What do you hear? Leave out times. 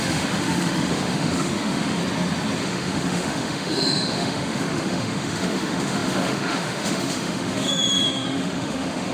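Long CSX freight train of autorack and tank cars rolling past.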